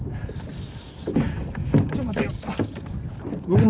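Wind and water noise around a small boat at sea, with a few faint voices. A man starts speaking loudly just before the end.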